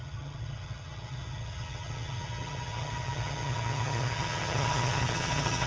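Diesel locomotives at the head of a CN intermodal freight train approaching and passing close by: a steady low engine rumble growing steadily louder, with a faint high whine coming in about halfway through.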